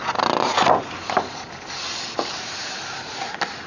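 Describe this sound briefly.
Page of a hardcover picture book turned by hand.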